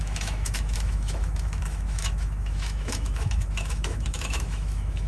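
Scattered light clicks and rattles of a plastic coiled air line and its metal fitting being handled and worked into place, over a steady low rumble.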